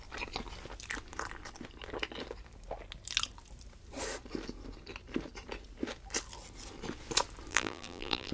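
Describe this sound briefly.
A person biting and chewing crunchy fried food close to the microphone: a dense run of sharp crunches.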